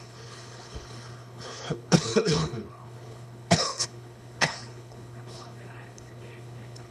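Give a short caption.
A man coughing and clearing his throat in several bursts.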